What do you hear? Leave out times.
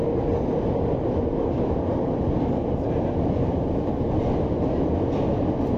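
81-717/714 metro train running between stations: a loud, steady rumble of wheels on rail heard from inside the car.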